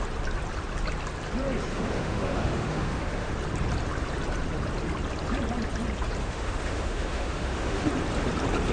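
Steady rush of running water, with faint distant voices now and then.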